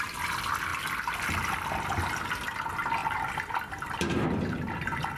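Split milk, curds and whey, poured from a pot onto a muslin cloth in a strainer, the whey splashing steadily through into a deep vessel below.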